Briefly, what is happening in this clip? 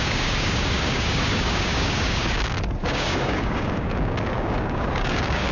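Wind rushing over the microphone of a camera carried on a moving motorbike.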